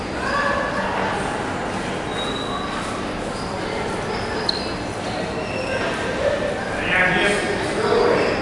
neoscenes: near Flinders Track 1
Melbourne VIC, Australia, 11 June 2011